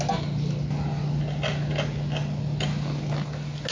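A few scattered light clicks over a steady low hum, with one sharper click near the end.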